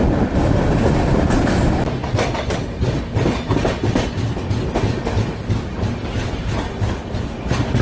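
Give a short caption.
Running noise of a moving express passenger train heard from a coach window: steady rumble with the wheels clicking and clattering over rail joints and points at speed.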